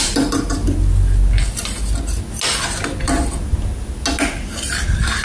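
Steel ladle clinking and scraping against the sides of a stainless steel pan while stirring milk as it thickens into khoa, an irregular string of light metallic ticks with a low hum underneath.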